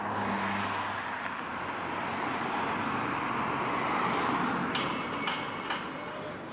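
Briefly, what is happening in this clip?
Electric street trams, including an MTV-82 museum tram, running on street track through an intersection among passing car traffic.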